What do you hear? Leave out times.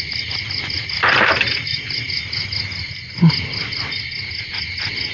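Crickets chirping in a steady, fast-pulsing chorus, with a few short knocks and a brief rustle over it.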